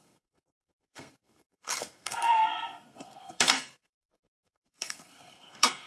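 Close-miked watermelon eating: sharp clicks and knocks of a knife working on watermelon against a plastic plate, then moist crunching bites of the fruit. The loudest cluster comes about two to four seconds in, with a brief higher squeak inside it and another sharp click near six seconds.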